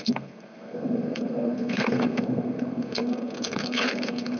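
Scattered light clicks and taps of album contents (photocards, inserts, packaging) being handled and sorted by hand, over a faint steady hum.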